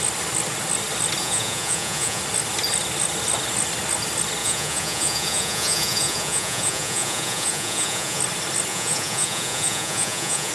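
Insects chirping in evenly spaced high-pitched pulses, about two a second, with a second, lower insect trilling in slower pulses, over a steady background hiss.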